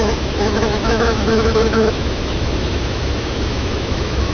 Blue Mountains National Park, NSW, Australia - Leaving my microphones in the Jamison Valley (Early Autumn)
The first 40 minutes or so of a 12 and a half hour recording in the Jamison Valley. It only got to around 13C in the night so I was wrong about the temperature. And the valley was full of thick mist from around 9pm to 7am so I don't think the (almost) full moon would of made much of a difference.
Also, I did actually record Wallabies munching on the undergrowth, no squeaking trees and Tawny Frogmouth's at the same time though!
Recorded with a pair of AT4022's into a Tascam DR-680.